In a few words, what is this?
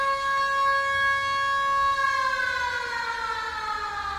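siren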